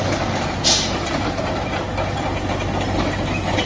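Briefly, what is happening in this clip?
Heavy diesel engines of a low-bed truck and an excavator running.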